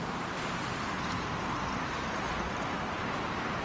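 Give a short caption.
Air China Boeing 777F freighter landing, its two GE90 turbofans making a steady jet roar through touchdown and the rollout down the runway.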